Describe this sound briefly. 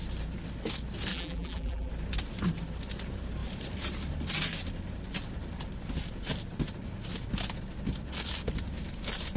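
Black plastic stretch film crackling and rustling as it is pulled off the roll and wound tightly around a box, in a steady run of irregular crinkles and snaps.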